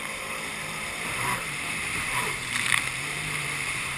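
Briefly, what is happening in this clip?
Jet ski engine running under way, its pitch rising and falling several times as the throttle is opened and eased, over a steady rush of water spray and wind.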